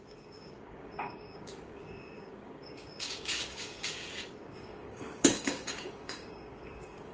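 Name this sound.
kit parts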